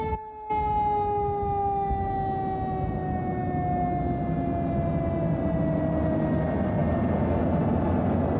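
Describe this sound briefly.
Fire engine siren sounding a mechanical-siren style wail: a quick rise.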